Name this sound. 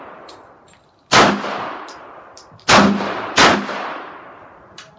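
pistol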